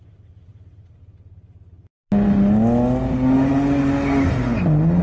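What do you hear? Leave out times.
A car engine fades into the distance. After a sudden cut, a BMW drifting engine runs loud at high revs.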